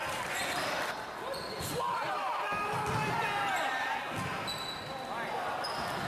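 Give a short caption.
Basketball being dribbled and bounced on a hardwood gym floor during a game, with repeated sharp bounces. Players and spectators are shouting and talking over it, but no words are clear.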